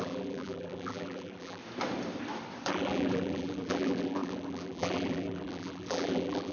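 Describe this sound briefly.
A group of taekwondo students performing a poomsae together: bare feet stamping and uniforms snapping on each move.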